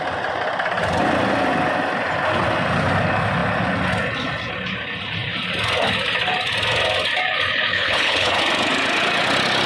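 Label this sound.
tractor engine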